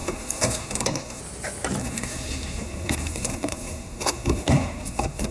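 Scattered light clicks and knocks as a Land Rover Discovery's headlamp unit is worked loose from its metal retaining clips, with a few sharper knocks near the end.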